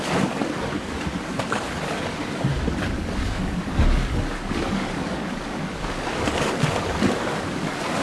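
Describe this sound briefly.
Small Mediterranean sea waves washing and lapping on a rocky shore, heard from just above the water.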